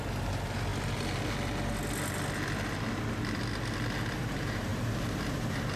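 Land Rover Defender's engine and road noise heard from inside the cab while driving, a steady low drone with no change in pace.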